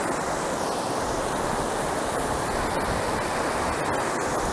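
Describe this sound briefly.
Shallow river rapids rushing over and between boulders: a steady, even rush of water.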